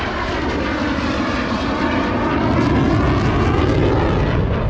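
F-16 Fighting Falcon's jet engine passing overhead: a loud, continuous jet roar that swells slightly toward the middle, with sweeping, swirling tones running through it.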